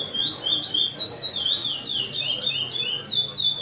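A caged songbird singing a fast run of clear whistled notes that swoop down and up, about three a second, some notes overlapping as if a second bird joins in.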